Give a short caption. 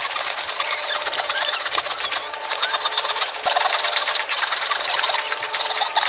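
Hand saw cutting through a wooden branch in quick back-and-forth strokes.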